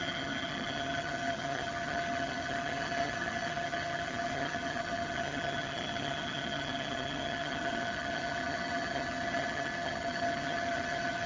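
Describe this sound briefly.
Steady helicopter noise: the turbine whine, a few held tones over a constant hiss, with the low, fast pulsing of the rotor underneath.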